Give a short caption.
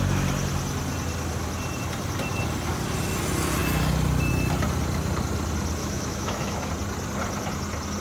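Heavy diesel engines of a CAT excavator and a dump truck running at idle.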